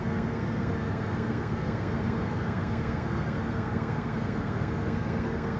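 Steady outdoor background noise, an even rumble and hiss with a constant low hum running through it.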